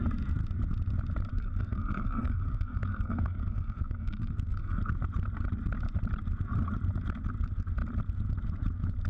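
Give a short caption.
Wind rushing over the camera microphone with tyre noise and rattling from a mountain bike descending a rough dirt trail: a steady low rumble full of small clicks and knocks.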